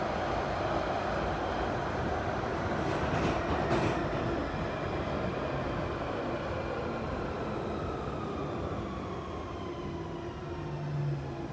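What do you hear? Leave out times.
London Underground 1992 Tube Stock train running in tunnel, heard from inside the car.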